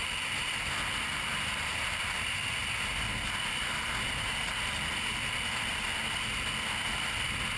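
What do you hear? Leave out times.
Offshore performance powerboat running flat out through rough, choppy water: a steady loud engine drone mixed with wind rushing over the deck-mounted microphone.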